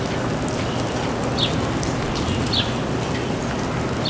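Steady rain falling on wet pavement, with a bird giving four short, high, falling chirps through it.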